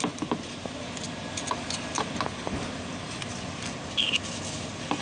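Metal pliers clicking and tapping against the metal cap of a small glue bottle, a few sharp irregular clicks, with a short high squeak about four seconds in.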